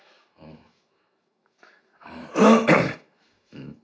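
A man clearing his throat and coughing: a few faint throat noises, then two loud coughs close together about two and a half seconds in, and one short one near the end.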